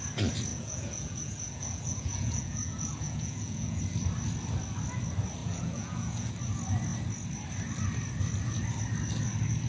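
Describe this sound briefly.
Insects trilling in the grass: a steady, high, continuous buzz.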